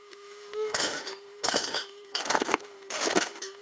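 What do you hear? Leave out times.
Minelab metal detector's steady threshold hum. It breaks into loud signal tones that rise and fall as the coil passes over a buried target.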